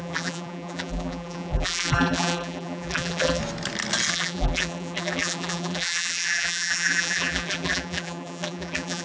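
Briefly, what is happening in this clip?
Plastic toy monster trucks being handled: repeated plastic clicks, knocks and scraping, with three longer stretches of whirring, rasping noise as the wheels and the gear housing are worked.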